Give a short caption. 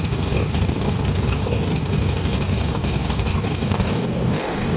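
Chevy 350 small-block V8 with a solid-lifter cam, running on an engine test stand through stainless headers and a Thrush muffler with a deep muscle-car tone.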